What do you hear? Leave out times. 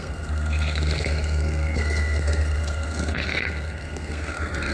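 Very low frequency radio receiver picking up distant lightning over a steady low hum.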